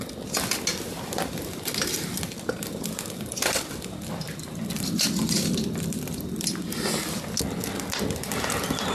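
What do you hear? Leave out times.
Wood fire crackling in a concrete-block hearth, with sharp clicks as metal tongs shift the burning wood.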